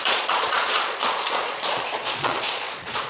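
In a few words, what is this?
applause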